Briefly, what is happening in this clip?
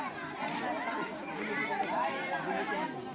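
Crowd chatter: many children and adults talking over one another at once, with no single voice standing out.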